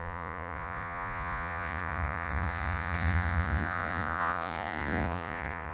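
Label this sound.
siren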